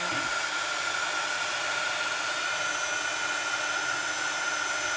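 Embossing heat tool running steadily: a constant rush of blown air with a steady whine through it, as the tool warms up before melting embossing powder.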